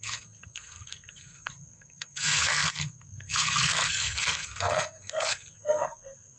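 Toy RC crawler truck scrabbling over a log and dirt: its tyres and body crunch and clatter in a run of short bursts starting about two and a half seconds in, as it climbs and tips off the log.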